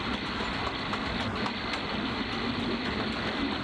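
Steady rumbling ride noise of a vehicle in motion, with light, irregular clicks throughout.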